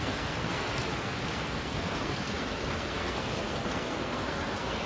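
Heavy hail with rain pelting the ground: a dense, steady hiss with occasional faint sharp ticks of single stones.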